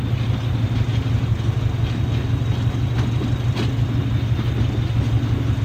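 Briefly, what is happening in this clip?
Class 73 electro-diesel locomotive working hard uphill on its diesel engine: a steady low throb under the rumble of the wheels on the rails.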